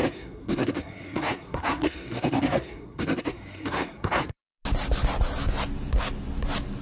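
Scribbling on paper: quick scratchy drawing strokes in irregular bursts, breaking off for a moment about four and a half seconds in and then resuming.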